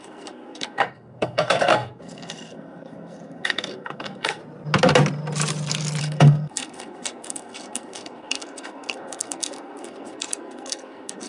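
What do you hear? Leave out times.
Clear plastic fridge organizer bins and wrapped food packages being handled: irregular sharp clicks and taps of hard plastic being set down and slid into place.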